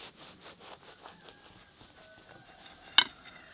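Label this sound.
knife cutting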